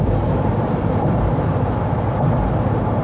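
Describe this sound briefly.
Road and tyre noise heard inside the cab of a Ram 1500 pickup cruising at highway speed: a steady low rumble.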